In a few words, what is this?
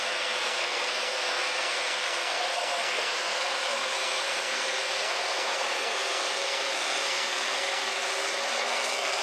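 tractor engine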